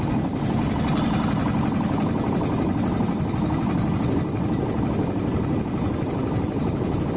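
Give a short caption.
A boat's engine running steadily, a low, even drone with no change in pitch.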